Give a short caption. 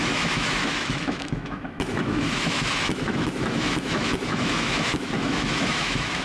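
Many fireworks going off at once: a dense, continuous run of rapid overlapping bangs.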